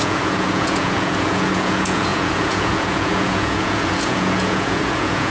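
Steady low hum of room noise with a few faint, sharp clicks, as a metal hole-cutter and tape measure are handled.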